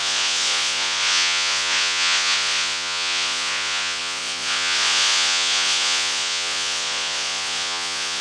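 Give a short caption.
Cod back fillet frying in a pan.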